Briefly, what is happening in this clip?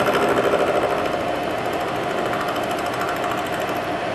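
Milling machine starting with a sudden jump and running steadily while taking a cut along a flat of a hex.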